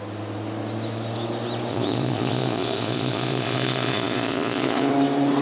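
An engine running steadily with an even hum, slowly growing louder and rising slightly in pitch as it draws nearer.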